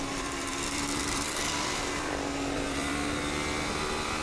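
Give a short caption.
Quad (ATV) engine running at a steady cruising speed as it is ridden down a dirt road, its pitch wavering a little with the throttle.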